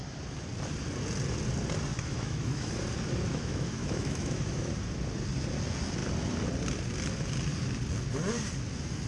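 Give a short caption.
Engines of a large pack of motorcycles running together at low speed.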